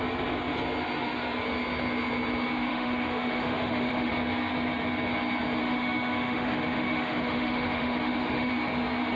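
Steady drone inside the cab of a GEU-40 diesel-electric locomotive under way, with a constant low hum and the train's running noise and no change in pitch or level.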